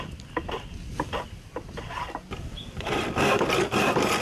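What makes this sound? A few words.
hand saw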